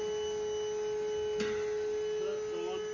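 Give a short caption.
Shop vacuum's motor switched on, spinning up within a moment to a steady high whine.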